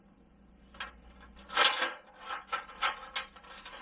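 Stack of plastic food dehydrator trays clattering and clicking against each other as they are handled, with one louder knock about two seconds in and a run of lighter clicks after it.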